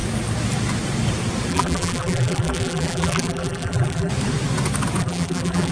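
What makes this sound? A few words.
ambient noise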